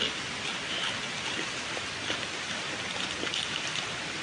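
Plastic instant-noodle packet crinkling in the hands, with scattered light crackles as dry noodles are picked out of it.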